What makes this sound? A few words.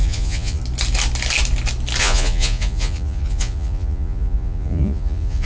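foil wrapper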